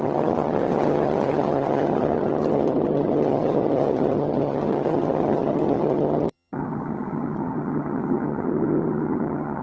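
Wind blowing across the microphone: a steady rushing noise that breaks off for a moment about six and a half seconds in and comes back softer.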